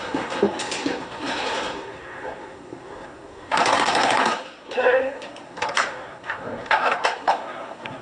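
Airsoft electric guns firing two short full-auto bursts, a rapid even string of clicking shots: a longer burst about three and a half seconds in and a brief one near the end. Voices are heard between the bursts.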